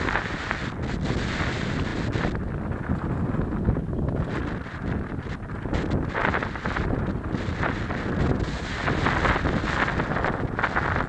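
Wind buffeting an action camera's microphone at riding speed on a mountain bike descent, mixed with rattling and knocks from the bike over rocky singletrack. It eases off near the end.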